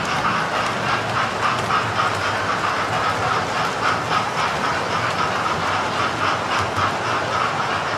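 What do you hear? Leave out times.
Model trains running on a layout: a steady whirring rolling noise of small wheels and motors on metal track, with many small clicks as the wheels pass over rail joints.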